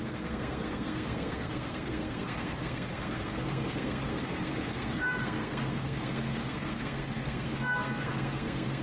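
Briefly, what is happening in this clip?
Red colored pencil shading on paper: a faint, steady scratching of back-and-forth strokes. Three brief faint chirps and one sharp click stand out along the way.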